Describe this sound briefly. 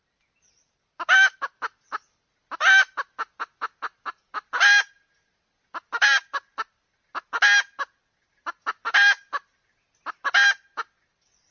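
Red junglefowl hen calling.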